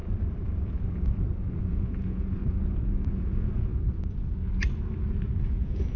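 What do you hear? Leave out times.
Wind buffeting the handlebar-mounted camera's microphone and a steady rumble and hum from the mountain bike's tyres rolling on pavement, with a few sharp clicks.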